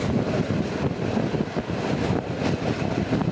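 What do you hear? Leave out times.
Passenger train running at speed, heard through an open carriage window: a steady rumble of the wheels on the track with occasional clicks over the rail joints.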